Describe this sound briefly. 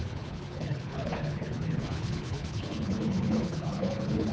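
A hand rubbing along a turned wooden spindle, a dry scratchy friction of skin and abrasive against the wood.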